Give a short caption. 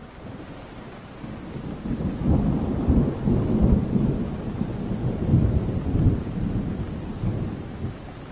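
Steady rain falling on plants.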